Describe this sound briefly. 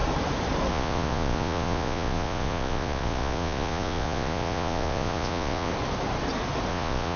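Steady city traffic noise at a busy street intersection: an even rush of cars passing.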